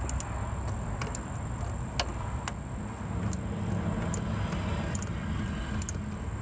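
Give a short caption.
Light metallic clicks and clinks of a small 1/4-inch ratchet and socket working a starter mounting bolt, coming a few at a time at irregular spacing, over a low steady rumble.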